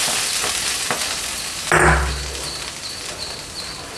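Hot tempering oil from a ladle sizzling in rasam and dying away. About two seconds in there is a single sharp metal clank that rings briefly.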